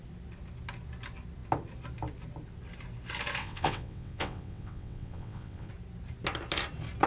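Light clicking and ticking of a hex driver turning out the sling stud screw from an SRS-A2 rifle chassis. Several sharper knocks follow as small parts and then the chassis are handled on a wooden bench, clustered near the end.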